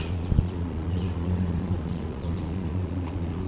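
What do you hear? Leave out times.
Outdoor park ambience.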